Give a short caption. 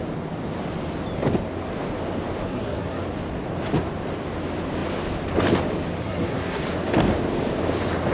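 Surf and choppy waves rushing.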